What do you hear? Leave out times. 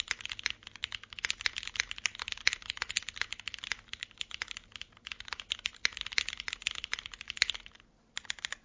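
Continuous typing on a Moment (JJW.KB) custom mechanical keyboard with lubed, filmed Cherry MX Black linear switches, a polypropylene plate and GMK keycaps: a dense run of keystroke clacks.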